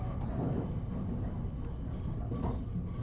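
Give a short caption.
Running noise of a Resort Shirakami HB-E300 series hybrid diesel railcar heard from inside the passenger cabin: a steady low rumble while the train is moving.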